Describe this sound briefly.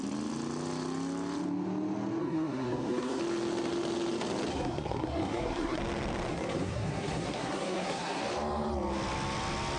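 Two no-prep drag-race cars' engines at full throttle down the strip, the engine pitch climbing and levelling off several times over.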